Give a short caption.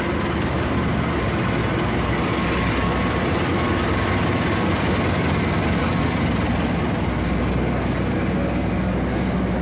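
Diesel locomotive engine running close by: a loud, steady drone with a low hum underneath.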